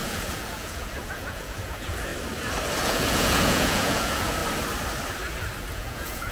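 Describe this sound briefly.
Small waves breaking and washing up a pebble beach.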